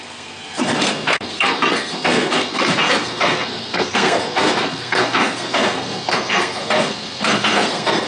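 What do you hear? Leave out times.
A steady hum.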